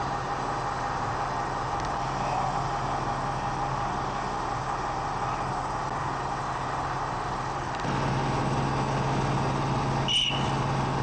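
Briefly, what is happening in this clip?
DR class 771 diesel railbus idling at a standstill, a steady engine hum that shifts abruptly in tone a few times.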